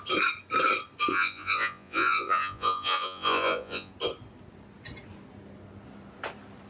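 Steel spoon scraping and knocking against the inside of an aluminium pressure cooker pot while cooked potatoes are scooped out into a pan. There are rapid ringing metallic clinks, about two a second, for four seconds or so, then a few softer single taps.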